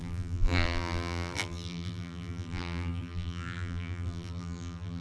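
Fishing rod and spinning reel being handled after a dock-shooting cast: a click at the start, a short swish about half a second in and another click, over a steady low hum.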